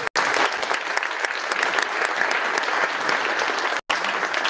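Audience applauding: steady clapping that starts at once, runs with two brief dropouts in the recording, and begins to fade at the very end.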